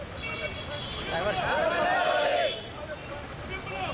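Crowd of protesters chanting a slogan in unison, in repeated shouted bursts about three seconds apart.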